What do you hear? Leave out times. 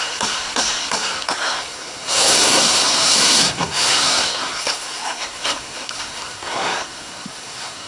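Hand woodworking on pine boards.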